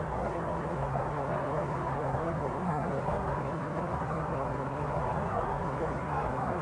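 Freight train running away along the line: a steady low drone from its diesel locomotive under the even rumble of the wagons rolling on the rails.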